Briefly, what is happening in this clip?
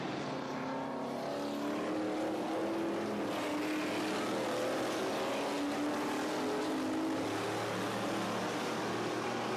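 A pack of dirt-track modified race cars running laps, many engines at once. Their overlapping pitches keep sliding up and down as the cars accelerate and back off.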